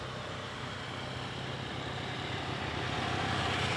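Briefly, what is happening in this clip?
Road vehicles passing one after another, each swelling and fading with engine hum and tyre noise.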